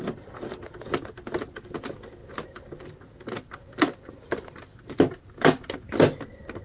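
Screwdriver tightening a screw into the plastic back cover of an all-in-one PC: a run of light clicks and taps, with a few louder, sharper clicks between about three and a half and six seconds in.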